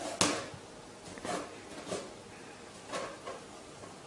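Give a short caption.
A series of irregular soft thumps and taps, about eight in all, as a cat jumps down onto a bed and bats at a rubber balloon.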